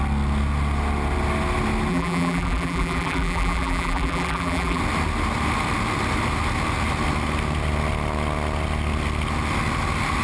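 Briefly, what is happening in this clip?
Great Lakes 2T-1A-2 biplane's four-cylinder Lycoming engine and propeller droning steadily in flight, with wind rushing over the aircraft-mounted microphone.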